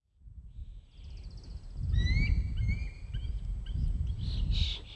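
Wild birds calling outdoors: a quick high trill, then a run of short rising whistled notes, and louder calls near the end. All of it sits over a strong low rumbling noise.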